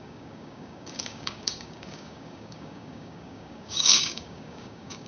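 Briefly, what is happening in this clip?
Food-handling noises while a dango dessert is put together.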